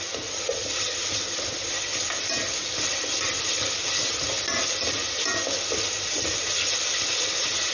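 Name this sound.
frying food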